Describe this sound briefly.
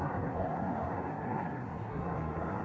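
Harrier jump jet's Rolls-Royce Pegasus engine running at high thrust as it lifts off and flies away: loud, steady jet noise.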